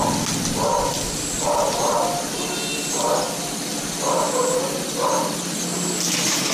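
An animal calling repeatedly in the background, short similar calls about once a second, with a few sharp clicks near the end.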